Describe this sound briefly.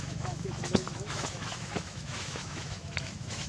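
Macaques moving about in dry leaf litter: scattered rustles and clicks.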